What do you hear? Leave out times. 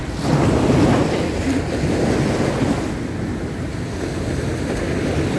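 Small waves breaking and washing up on a sandy beach.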